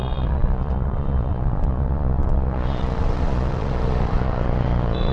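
KTM Duke 390 single-cylinder engine running steadily while riding in traffic, with wind and road noise. A few short high-pitched beeps come through at the start, about halfway and near the end.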